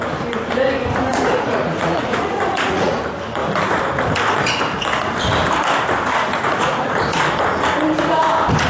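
Table tennis balls in a quick multiball drill: a steady run of light, sharp clicks as fed balls bounce on the table and come off the paddle rubber in backhand topspin drives against long backspin balls.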